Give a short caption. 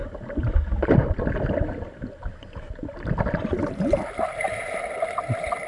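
Air bubbles gurgling and water churning, heard muffled with the microphone under water, with irregular dull knocks.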